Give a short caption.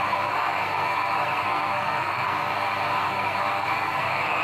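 Front-loading washing machine running, a steady whooshing of water and laundry turning in the drum.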